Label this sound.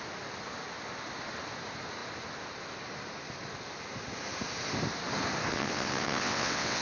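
ocean waves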